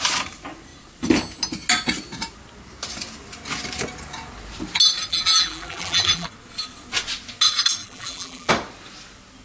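Metal tools and parts clinking and rattling as a workshop tool-chest drawer is rummaged through and pieces are picked up and set down: a string of separate clinks and knocks.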